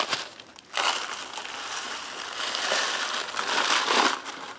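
Foil-laminate ration pouch crinkling as it is scrunched, then a steady rustling hiss for about three seconds as dry rice, vegetables and dehydrated chicken pour out of the pouch into a collapsible mug.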